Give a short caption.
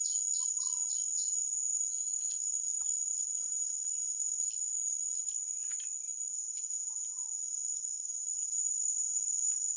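A loud, steady, shrill chorus of forest insects.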